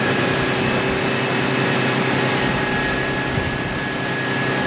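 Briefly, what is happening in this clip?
Outboard motor of a small boat running at speed.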